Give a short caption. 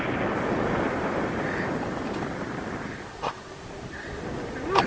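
Wind rushing over the camera microphone of a paraglider in flight, gusting unevenly.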